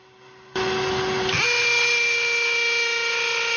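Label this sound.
hammer drill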